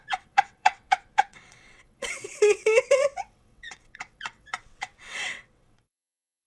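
A woman laughing in a run of short high-pitched giggles, about four a second, with a longer wavering laugh around two seconds in and a few more giggles after.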